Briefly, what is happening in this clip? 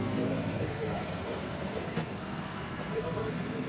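Breath blown steadily into a police breathalyzer.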